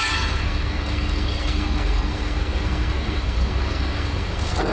At the station square, Construction sound